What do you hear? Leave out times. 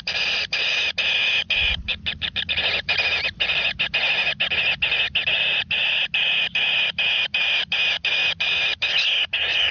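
Kingfisher nestling begging.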